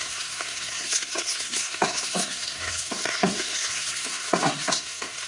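Chopped onion, garlic and dried red chillies sizzling in hot mustard oil in a frying pan, with a steady hiss. A spatula stirs them, scraping and tapping against the pan a few times.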